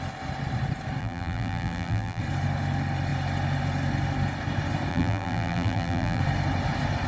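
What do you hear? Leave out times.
Farm tractor's diesel engine running steadily under load as it pulls a rotary hay tedder through cut grass, growing louder as it comes closer.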